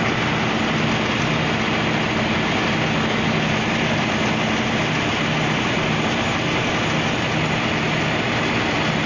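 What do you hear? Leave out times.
Engine-driven coal-exploration drilling rig running steadily at a constant speed: a low engine note under a wide mechanical noise that does not change.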